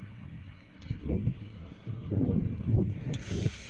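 Wind buffeting the phone's microphone in irregular low rumbling gusts, growing stronger about a second in. A brief hiss joins near the end.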